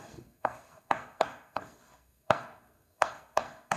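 Chalk writing on a blackboard: a string of sharp taps, each followed by a short scrape, as numbers and plus signs are written. About a dozen strokes come at an uneven pace, with a pause of under a second near the middle.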